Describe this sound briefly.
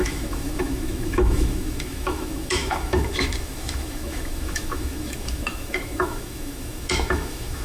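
Hand screwdriver driving and tightening screws that hold stepper drives to a metal heatsink plate: irregular sharp clicks and small metal knocks.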